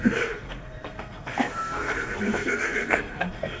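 A man's high-pitched, drawn-out squealing voice, wavering for a couple of seconds and breaking into an "ow" at the very end: a pained reaction to a mouse trap on his foot.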